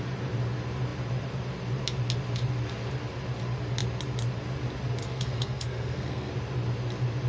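Small hard-plastic doll hats being handled, giving light clicks and taps in three quick clusters of three or four. A steady low hum runs underneath.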